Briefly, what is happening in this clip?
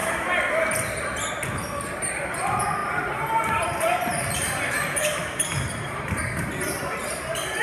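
Basketball being dribbled on a hardwood court during live play, over the steady chatter of a crowd in a large gym.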